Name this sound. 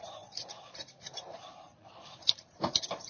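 sheep shears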